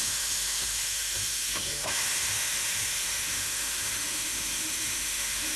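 Ribeye steak sizzling steadily on the hot ribbed plates of a Tefal Optigrill XL contact grill, the hiss starting as the meat goes down. One sharp clack about two seconds in.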